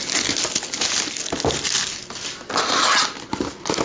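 Plastic shrink wrap crinkling and tearing as a sealed Panini Prizm trading-card hobby box is unwrapped and opened, in irregular rustling bursts, the loudest about two and a half seconds in.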